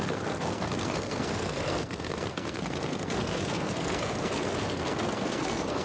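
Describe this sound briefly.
Supercharged, nitromethane-burning funny car engines running loud: a burnout.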